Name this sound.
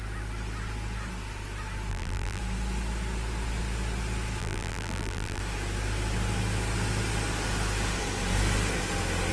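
vehicle engine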